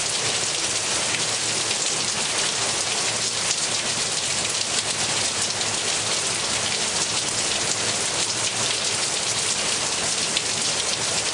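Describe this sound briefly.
Heavy rain pouring down in a steady, loud hiss, with water streaming off a roof edge.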